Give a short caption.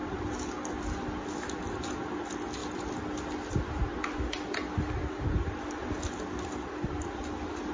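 Tint brush working hair colour onto a hair swatch on aluminium foil: soft squishing and foil crinkling.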